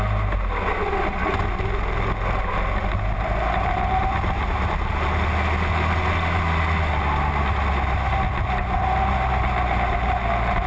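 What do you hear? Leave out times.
Mini-dwarf race car engine running hard through hot laps, heard from inside the cockpit.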